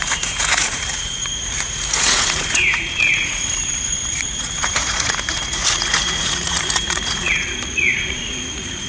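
Small knife scraping soil off the base of a freshly picked amanita mushroom stem, with soft rustling among the leaf litter. Behind it runs a steady high-pitched tone, and two pairs of short falling chirps come about three seconds in and again near the end.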